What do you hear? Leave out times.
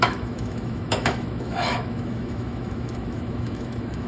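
Omelette sizzling gently in a nonstick frying pan while a metal serving spoon spoons topping onto it.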